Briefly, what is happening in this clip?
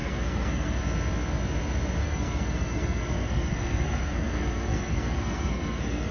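Steady drone of running HVAC machinery: a deep, even rumble with a faint high steady whine over it.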